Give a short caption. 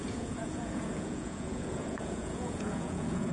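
Outdoor marsh ambience.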